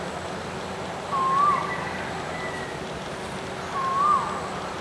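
A short animal call that rises and then drops quickly in pitch, heard twice about three seconds apart over a steady hiss of background ambience.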